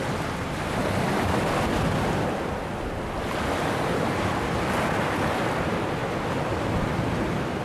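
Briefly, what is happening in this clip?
Ocean surf.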